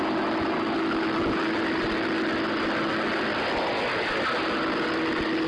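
Gravely 310 chipper running steadily and loudly, its engine and machinery giving an even hum with no change in pitch.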